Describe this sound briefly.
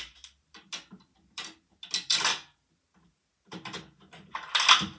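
A coin clinking and scraping against Lego bricks as it is fed into a Lego candy machine's coin mechanism, with plastic parts clacking: a run of irregular clicks and short rattles.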